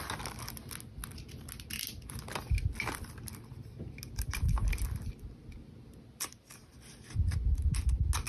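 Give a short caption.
Plastic shrink-wrap being torn and peeled off a Blu-ray case, crinkling and crackling.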